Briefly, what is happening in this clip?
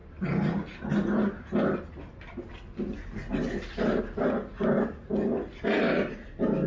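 Dogs play-fighting: a puppy and an older dog wrestling.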